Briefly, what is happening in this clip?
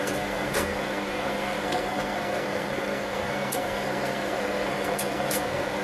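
Steady hum of fans in a server room, holding several fixed tones.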